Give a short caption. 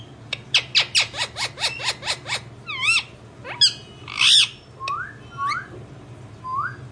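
Indian ringneck parakeet calling.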